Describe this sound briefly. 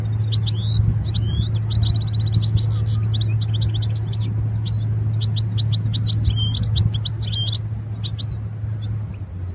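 European goldfinch singing: a long, unbroken run of quick twittering notes, trills and short buzzy phrases.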